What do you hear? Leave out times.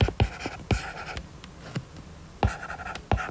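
Stylus tip tapping and scratching on a tablet's glass screen as equations are handwritten. It comes in several bursts of quick clicks mixed with short scratchy strokes, with brief pauses between them.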